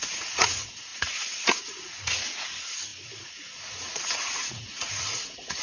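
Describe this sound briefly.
Hand trowel scraping and slapping across wet cement as the floor is smoothed, in short repeated strokes.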